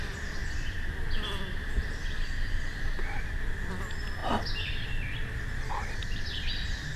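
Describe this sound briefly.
Birds trilling over a steady faint high hum.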